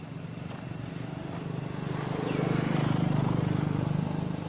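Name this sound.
vehicle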